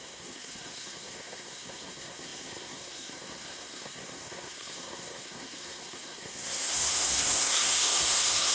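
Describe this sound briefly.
Delta bench grinder's wire wheel spinning as old steel jack parts are pressed against it to clean off rust: a steady motor whir with the bristles scrubbing the metal.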